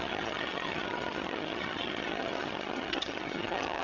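Crack of a wooden baseball bat hitting a pitched ball, one sharp strike about three seconds in, over the steady murmur of a stadium crowd that swells just after the hit.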